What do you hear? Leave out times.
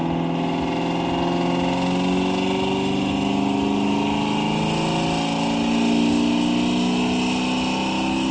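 2002 Mustang GT's naturally aspirated 4.6 L two-valve V8 running on a chassis dynamometer.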